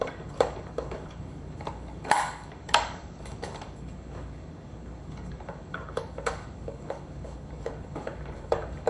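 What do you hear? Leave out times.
Irregular sharp clicks, taps and knocks of a screwdriver and hard plastic parts as a Roomba 614 robot vacuum is taken apart, screws being backed out of its plastic underside and pieces handled.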